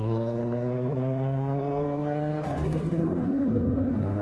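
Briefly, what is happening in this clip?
Several modified cars accelerating away in turn, their engines revving up in pitch and dropping back at each gear change, one after another.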